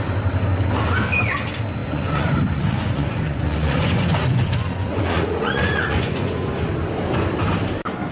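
A Gerstlauer spinning roller coaster car running along its steel track with a rumble that grows loudest as it passes close, about halfway through.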